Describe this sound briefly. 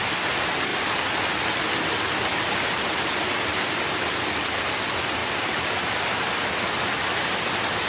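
Rain falling steadily, an even hiss with no single drops standing out.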